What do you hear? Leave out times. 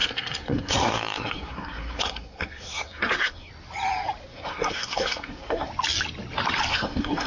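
Bowfishing from a plastic kayak.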